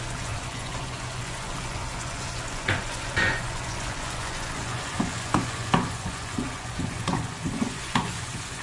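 Tamarind and jaggery gravy bubbling and sizzling in a pan. From about two and a half seconds in, a steel spoon clinks and knocks against the pan as jaggery is stirred in.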